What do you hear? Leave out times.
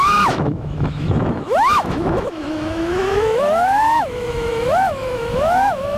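FPV racing quadcopter's four T-Motor F60 Pro brushless motors and props whining, the pitch rising and falling with throttle.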